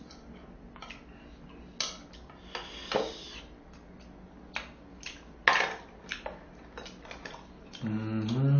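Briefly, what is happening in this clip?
Chopsticks and utensils clinking and tapping irregularly against a metal tray, plate and bowls while someone eats.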